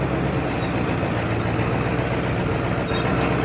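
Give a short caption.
Ford F350's 7.3 Powerstroke diesel engine running at crawling speed as the truck climbs a rough loose-rock trail, heard from outside the cab. A steady rushing noise lies over the low engine sound.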